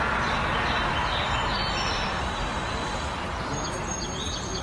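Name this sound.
bird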